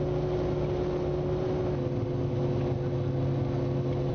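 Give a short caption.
Snowcat engine running steadily while driving, heard from inside the passenger cabin as a loud low drone.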